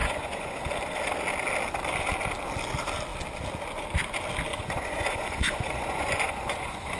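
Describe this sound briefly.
Freebord's wheels rolling over asphalt, a steady rolling noise.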